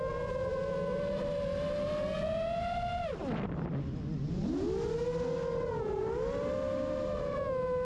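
A 7-inch FPV quadcopter's four XING2 2809 1250KV brushless motors spinning 7.5-inch props, a loud steady whine. About three seconds in the pitch drops sharply as the throttle is cut for a roll, then spools back up and settles.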